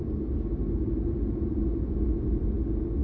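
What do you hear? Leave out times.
Car driving at speed on a paved highway: a steady low rumble of engine and road noise.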